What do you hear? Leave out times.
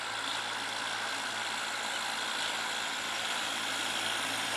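CASE tractor's diesel engine running at a steady, low-revving pace as it pulls a loaded trailer, growing steadily louder as it approaches.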